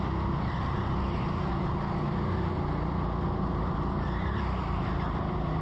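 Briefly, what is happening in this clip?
Onboard sound of a rental go-kart's engine at racing pace, its revs rising and falling through the corners.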